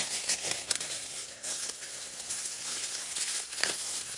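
Dry leaves and forest debris rustling and crackling as they are handled and pushed aside, with the sharpest crackles in the first second.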